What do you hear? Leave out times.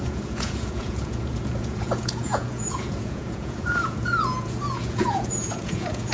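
Puppies whimpering and squeaking faintly.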